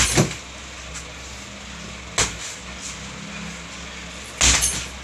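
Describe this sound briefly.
Boxing gloves punching a hanging heavy bag: a run of sharp thuds, some single and some in quick bunches of two to four.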